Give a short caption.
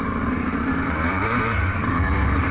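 Suzuki RM250 two-stroke single-cylinder motocross engine under hard riding, heard from the rider's helmet.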